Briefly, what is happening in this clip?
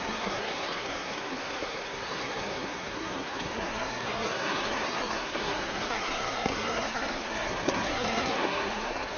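Steady heavy rainfall.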